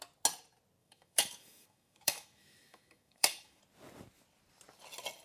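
Side cutters snipping plastic zip ties: four sharp snaps about a second apart, with fainter clicks of handling in between.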